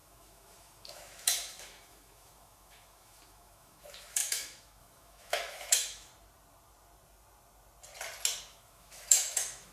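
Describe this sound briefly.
Irregular sharp clicks and knocks of hard plastic cat toys, an electric feather-wand toy and a plastic ball-track circuit, being batted and bumped by cats. About eight separate knocks, some in quick pairs.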